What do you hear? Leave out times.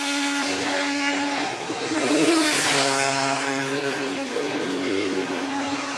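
Several racing motorcycle engines at high revs as a group approaches and passes. The engine pitch dips and rises repeatedly.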